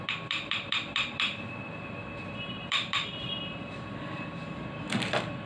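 Two handmade neem wood combs knocked together to show how they sound: a quick run of about six sharp wooden clicks, then two more, and a last short cluster near the end.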